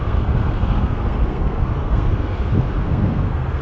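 Steady low outdoor rumble with an even hiss above it and no distinct events.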